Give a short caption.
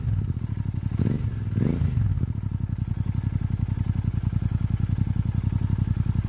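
Royal Enfield Interceptor 650's parallel-twin engine through Powerage aftermarket mufflers, starting from cold and settling into a steady cold idle.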